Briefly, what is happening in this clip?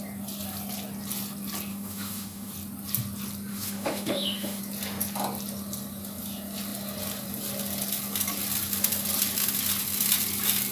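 A spatula stirring and scraping grated coconut and sugar around a non-stick kadai over a medium gas flame: soft, irregular scrapes and light taps, with a faint steady hum underneath.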